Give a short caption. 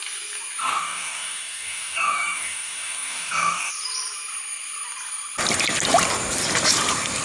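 Hands picking colocasia leaves.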